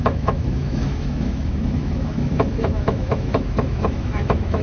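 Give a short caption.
Steel cleaver chopping cucumber on a thick round wooden chopping block.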